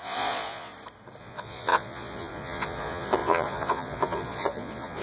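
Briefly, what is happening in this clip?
Hand-work on the plastic electrical connectors of ignition coils as they are squeezed, pushed and unplugged.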